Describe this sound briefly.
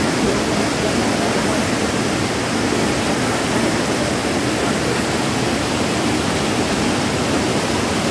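Waterfall and mountain stream rushing over rocks: a steady, unbroken roar of falling and cascading water.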